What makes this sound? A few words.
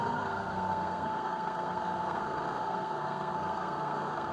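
milling machine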